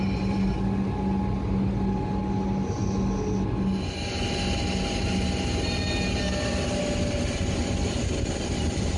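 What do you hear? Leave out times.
Metro Trains Melbourne electric suburban train running past along the platform.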